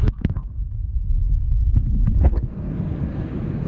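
Water churning and bubbling around a camera held under the surface of a rock pool: a low rumble with many small crackling clicks. About two and a half seconds in it changes suddenly to the steady hiss of surf and wind on the shore.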